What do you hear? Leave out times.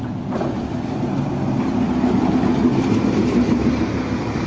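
Darjeeling Himalayan Railway narrow-gauge toy train approaching and passing close.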